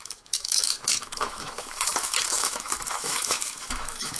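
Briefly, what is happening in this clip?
Clear plastic shrink-wrap being torn and pulled off a cardboard box of baseball cards: continuous crinkling broken by sharp crackles of tearing plastic.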